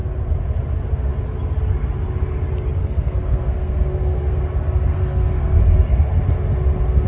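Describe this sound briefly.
Distant diesel-electric locomotive working hard up a grade at the head of an empty cement train: a low rumble with a steady drone.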